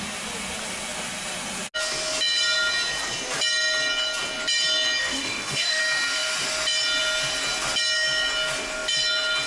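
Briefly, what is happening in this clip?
Steam hissing steadily from the standing Canadian Pacific 2023 steam locomotive.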